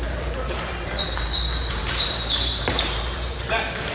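Table tennis ball struck with a paddle and bouncing on the table: one sharp click about three seconds in, then a few lighter clicks just before the end, over background voices.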